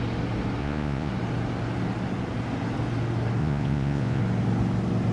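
Steady low engine hum of a motor vehicle, slowly growing louder toward the end, over a faint noisy hiss.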